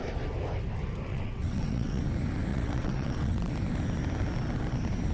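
Jet aircraft passing low, a loud steady rumble that cuts off suddenly near the end, where a falling whistle begins.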